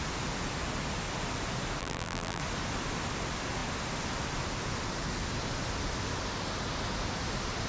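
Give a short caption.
Loud, steady rushing of a mountain waterfall, an even roar of falling water that does not change.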